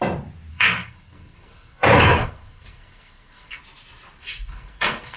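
A cue tip strikes the cue ball with a sharp click, the cue ball clacks into a red snooker ball about half a second later, and a louder, duller thud follows about a second after that as the red drops into a pocket of the pool table. Fainter knocks of balls and cue follow.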